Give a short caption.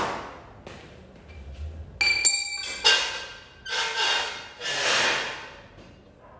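Metal tube parts of a clothes stand being knocked and fitted together: about a dozen separate clanks, each with a short metallic ring.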